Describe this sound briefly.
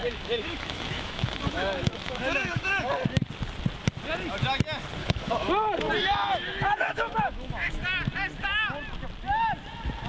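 Rain falling on an umbrella close to the microphone, a dense continuous patter of drops.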